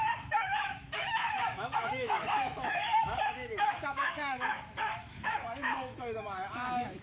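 Dogs barking and yelping over and over in a rapid, overlapping run of short calls, the sound of street dogs squaring off.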